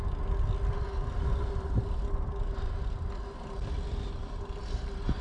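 Wind and road rumble on a GoPro riding along on a mountain bike on asphalt, with a steady faint hum underneath and two light clicks.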